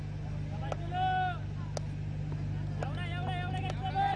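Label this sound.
voices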